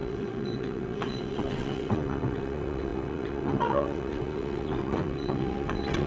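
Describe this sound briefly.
Multifunction colour copier humming steadily, with faint short beeps and clicks as its touch panel and buttons are pressed.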